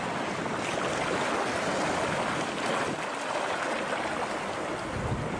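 Small waves of a nearly calm sea washing steadily onto a sandy shore, mixed with wind on the microphone, which gives a low rumble about four and a half seconds in.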